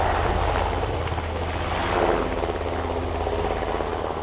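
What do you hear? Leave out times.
NH90 twin-turbine transport helicopter in low flight.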